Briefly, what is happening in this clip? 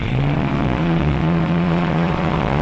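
Motor and propeller of a radio-controlled model Cessna in flight, heard through the onboard camera's microphone over a steady rush of wind.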